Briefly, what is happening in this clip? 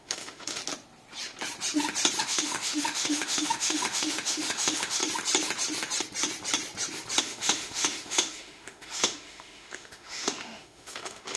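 Plastic manual hand pump drawing air out of a vacuum storage bag through its valve: quick repeated pumping strokes with rushing air and plastic rubbing, in two long spells with a short pause between them.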